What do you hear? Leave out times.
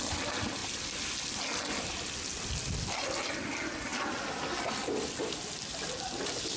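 Garden hose spraying water: a steady hiss broken by irregular splashes and spatters as a dog plays in the stream.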